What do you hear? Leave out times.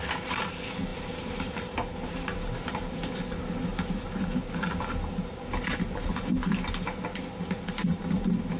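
Sheet of paper being folded and creased by hand.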